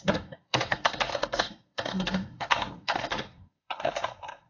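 Typing on a computer keyboard: quick runs of keystrokes in four bursts with short pauses between them.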